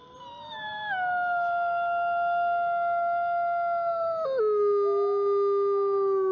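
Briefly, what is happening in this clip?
Wolves howling: long, held howls that break and drop in pitch.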